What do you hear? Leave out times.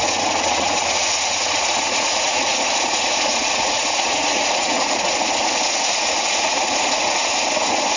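Fiery Eye spinning firework wheel burning, with a steady hiss as it whirls and throws sparks.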